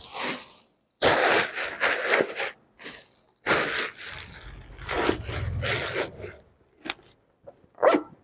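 Rustling and scraping from bags being handled, in two long bursts with a low rumble underneath the second, then a few short knocks.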